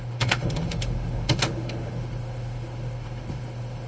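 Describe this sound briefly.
Computer keyboard keystrokes: a dozen or so single clicks spaced irregularly, over a faint steady low hum.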